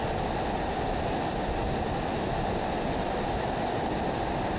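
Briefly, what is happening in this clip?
Steady rushing of fast river water pouring through a spillway, an even roar that holds unchanged throughout.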